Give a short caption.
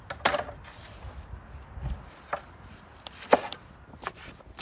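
Steel cleaver chopping green onions on a wooden cutting board.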